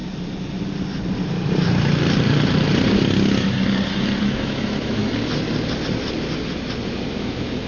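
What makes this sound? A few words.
race car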